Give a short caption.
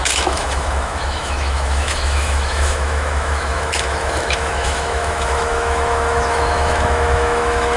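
Hand pruning shears snipping apricot branches.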